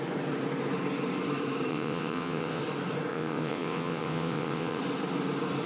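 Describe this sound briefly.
Twin outboard motors running with the boat under way.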